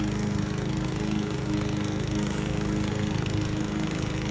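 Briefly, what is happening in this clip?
Toro walk-behind rotary mower's small gas engine running steadily while it cuts grass.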